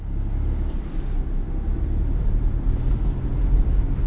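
Steady low rumble of a car on the move, the road and drivetrain noise of a Subaru Forester e-BOXER hybrid with its 2.0-litre boxer petrol engine, coming up quickly right at the start.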